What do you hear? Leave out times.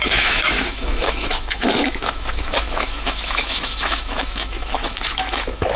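Close-miked eating sounds: a person chewing and biting food, with many small wet clicks and crackles and a few louder mouth sounds along the way.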